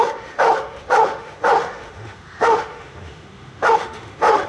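Golden retriever barking seven loud single barks, four in quick succession, then after a pause three more, counting out the answer to a sum.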